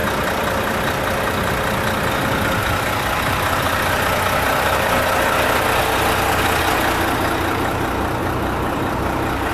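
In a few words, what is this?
truck engine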